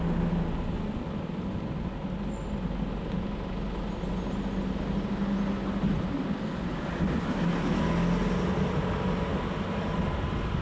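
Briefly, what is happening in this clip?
A vehicle on the move: steady engine hum under tyre and wind noise.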